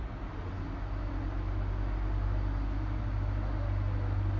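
Charter coach's diesel engine running steadily at low revs, a low hum as the bus creeps forward.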